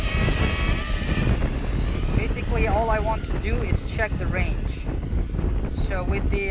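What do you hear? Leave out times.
Small FPV racing quadcopter in flight, its motors whining in pitch that rises and falls with the throttle, over a heavy low rumble of wind on the microphone.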